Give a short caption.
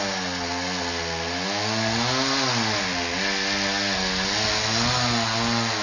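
Chainsaw running under load, cutting into a tree trunk.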